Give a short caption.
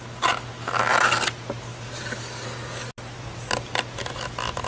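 Utility knife slicing through insect screen mesh along the edge of a wooden frame: short rasping cuts and a few sharp clicks.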